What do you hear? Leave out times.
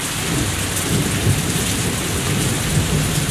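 Steady rain falling and running off a house, with thunder.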